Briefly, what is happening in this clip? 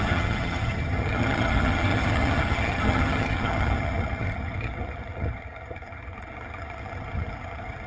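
Piper Cub's engine and propeller running at low taxi power as the plane taxis over snow.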